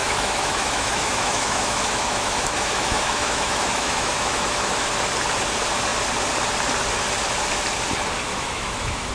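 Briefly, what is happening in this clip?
Water showering down like heavy rain from an evaporative condenser's coil bank and splashing into the flooded basin below.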